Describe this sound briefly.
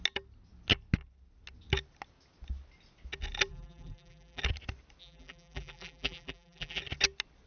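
A camera lowered down a rock-walled well shaft, knocking and scraping against the stone sides.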